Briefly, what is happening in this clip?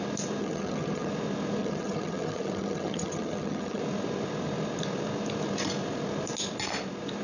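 Crab-leg shells being snipped with kitchen scissors and cracked by hand: scattered sharp clicks and crunches.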